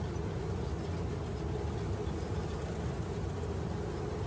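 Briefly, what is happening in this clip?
Self-propelled combine harvester running steadily while harvesting paddy: its diesel engine and threshing machinery make an even, unbroken noise with a few steady hums.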